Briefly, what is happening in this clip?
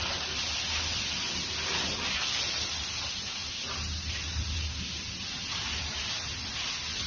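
Water running steadily from a hose, a constant hiss.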